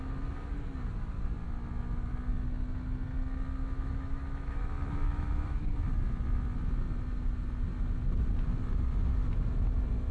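Sport motorcycle engine pulling under acceleration from the rider's seat, its note climbing and then dropping at an upshift about half a second in and again about five and a half seconds in, then holding steady. Heavy wind rumble runs underneath.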